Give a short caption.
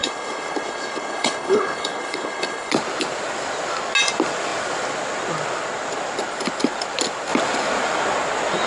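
A small hand digging tool scraping and knocking in stony soil: scattered sharp clicks and clinks, a few with a brief ring.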